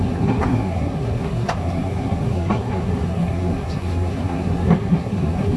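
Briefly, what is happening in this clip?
Class 854 diesel railcar running along the line, heard from its driving cab: a steady low drone and rumble.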